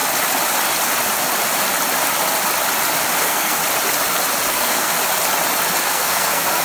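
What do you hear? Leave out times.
Small rocky forest creek running: a steady, even babble of flowing water over stones.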